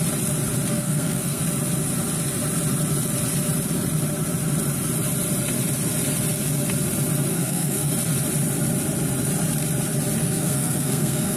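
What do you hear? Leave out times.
Steaks sizzling over open flames on a barrel grill: a steady hiss over a low rumble.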